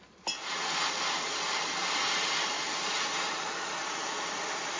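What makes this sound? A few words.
gas torch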